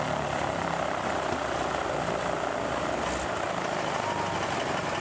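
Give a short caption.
Boeing Stearman PT-17's seven-cylinder Continental R-670 radial engine running steadily at low power on the ground, with its propeller turning.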